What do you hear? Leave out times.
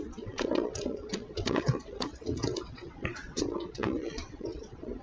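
Kitten suckling on a human earlobe.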